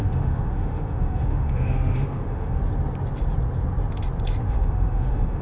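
Steady road and engine noise inside the cabin of a moving pickup truck.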